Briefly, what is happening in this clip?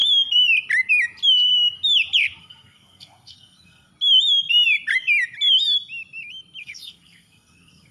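Oriental magpie-robin singing: rapid, varied whistled phrases that rise and fall.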